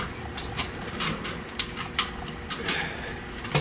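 Irregular sharp metallic clicks and taps of hand tools and loose metal parts against a carburetor's throttle linkage and mounting as it is being unbolted, with a louder cluster near the end.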